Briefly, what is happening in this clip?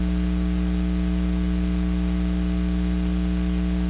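Steady electrical mains hum with a faint hiss, the only sound on the soundtrack of a silent film; it does not change.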